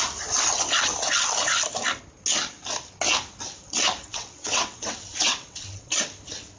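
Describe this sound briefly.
A wooden spatula stirring and scraping ground moong dal as it roasts in ghee in a nonstick kadhai.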